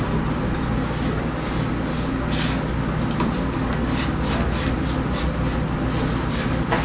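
Hands scuffing and pressing along a door jamb: a run of short, irregular rubbing strokes and one sharper tap near the end, over a steady low hum.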